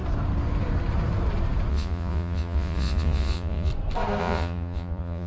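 Dennis Trident double-decker bus under way, heard from on board: a steady low engine and road rumble with a scatter of short clicks from about one and a half seconds in. About four seconds in there is a brief pitched tone lasting about half a second.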